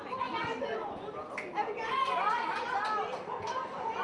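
Many children's voices chattering and calling out over one another, excited and high-pitched, with no clear words, and a few sharp clicks mixed in.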